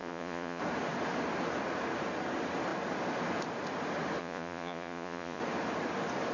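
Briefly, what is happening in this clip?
Steady rushing noise of airflow and engines in a KC-135 tanker in flight, heard from the boom operator's position, with a faint steady hum under it.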